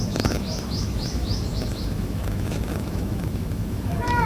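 A bird calling a quick run of about eight short, high chirps, about four a second, over a steady low background rumble. Near the end there is a short falling cry.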